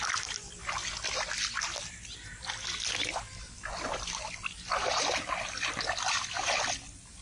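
Hands sloshing and splashing through shallow muddy water in irregular bursts while grabbing for fish by hand.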